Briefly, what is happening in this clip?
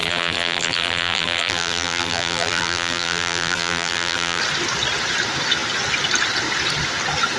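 Shallow river water running and trickling over rocks, with small splashes and droplets.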